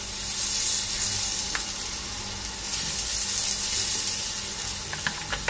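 Oil faintly sizzling in a frying pan as spoonfuls of carrot and cauliflower fritter batter go in, with a few light clicks near the end.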